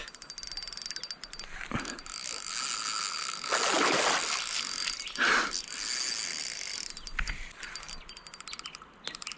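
Fishing reel clicking with rapid fine ticks while a hooked fish is played on the line. Two short rushes of noise stand out about three and a half and five seconds in.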